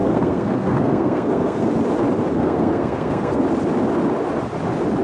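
Strong gusty wind buffeting the microphone, a loud, steady rumble, with surf breaking on a pebble shore beneath it.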